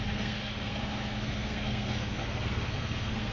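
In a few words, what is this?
band saw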